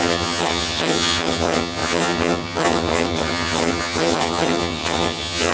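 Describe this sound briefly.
Fireworks and firecrackers going off nonstop.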